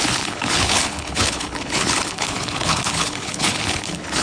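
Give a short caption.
Plastic zip-top bag crinkling and rustling steadily as it is shaken and squeezed to pour chopped pistachios out of it.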